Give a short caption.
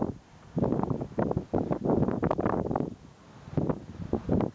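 Rushing, foaming stream water pouring through a narrow stone-walled channel, under heavy wind buffeting on the microphone.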